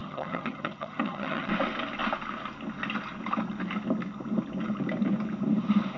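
Small boat out on choppy water: water splashing with scattered knocks, under a low steady hum that grows louder about halfway through.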